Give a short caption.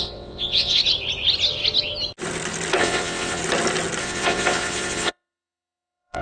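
A string of separate sound clips.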